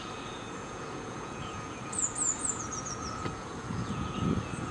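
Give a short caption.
Small electric motor of a 1:18 scale RC model Solent-class lifeboat whining steadily, growing louder as the boat comes closer across the water.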